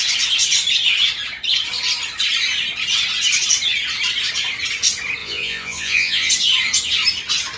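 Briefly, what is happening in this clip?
A flock of budgerigars chattering and chirping, many birds at once in a dense, unbroken chorus.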